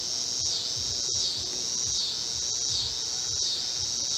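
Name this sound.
insects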